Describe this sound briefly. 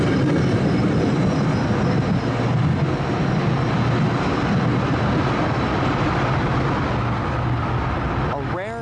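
EMD F40PH diesel-electric locomotive departing with a commuter train.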